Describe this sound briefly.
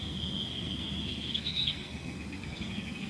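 Outdoor wildlife ambience.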